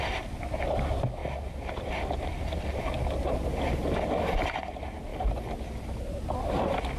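Leafy branches rustling and crackling as they are grabbed and pulled on from a small wooden boat, over a steady low rumble of wind on the microphone. There is a single sharper knock a little past halfway.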